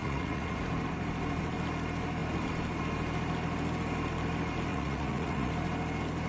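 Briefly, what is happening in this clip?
Erkunt Kısmet 55e B orchard tractor's diesel engine running steadily under load as it pulls a nine-tine cultivator through soil.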